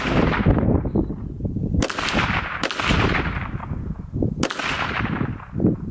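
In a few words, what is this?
pistol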